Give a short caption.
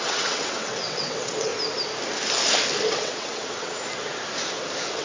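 Woodland ambience: small birds giving short, quick chirps and a brief high whistle.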